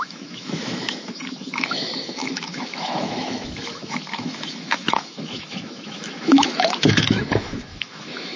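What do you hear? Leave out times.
Handling noises as a freshly caught zander is swung in over a boat's side and unhooked with pliers.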